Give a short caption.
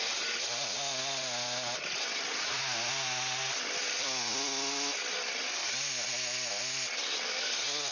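Two-stroke gas chainsaw at full throttle, cutting down into a large tree stump.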